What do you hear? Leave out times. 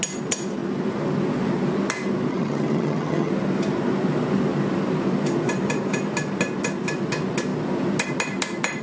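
Hand hammer blows on a red-hot 1095 steel knife blank held on an anvil.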